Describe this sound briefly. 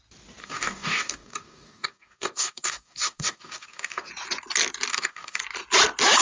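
Slime being mixed and worked.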